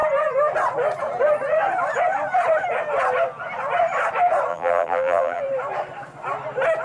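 A pack of boar-hunting dogs yelping and baying together, many high wavering cries overlapping without a break.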